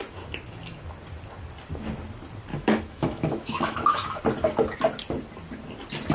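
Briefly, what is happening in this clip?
Close-miked wet mouth sounds of eating with the fingers: lip smacks, sucking and licking sticky ogbono soup off the fingers, with some chewing.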